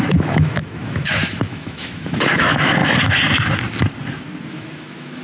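A series of sharp clicks of a front-panel toggle switch and its flip-up red safety cover as a homemade Lichtenberg machine built around a microwave oven transformer is switched on, with some rustling handling noise. Near the end a faint steady hum starts from the powered-up box.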